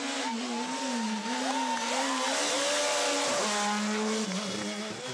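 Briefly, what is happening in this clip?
Rally car engine revving hard through a hairpin.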